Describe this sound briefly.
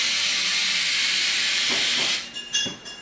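Small tracked robot's electric gear motors and plastic tracks driving across a tile floor.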